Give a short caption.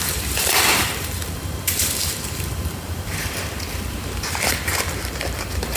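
Small plastic containers being twisted open and handled, with irregular crinkling and rustling and a handful of sharp clicks, and quiet gaps between them.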